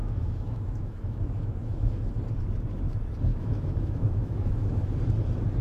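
Dewoitine D.26 radio-controlled scale model airplane flying overhead, its motor and propeller a steady low drone.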